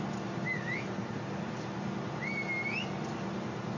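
A person whistles twice, each a short whistle that rises in pitch, over a steady low rumble.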